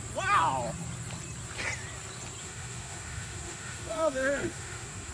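A man's voice making two short wordless exclamations, one falling in pitch about half a second in and one rising and falling near the end, over a steady low background rumble.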